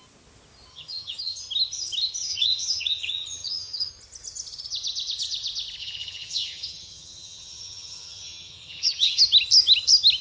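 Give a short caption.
Songbirds singing in a woodland.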